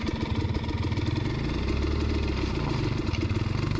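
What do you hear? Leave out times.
KTM dirt bike engine ridden slowly over a rocky trail.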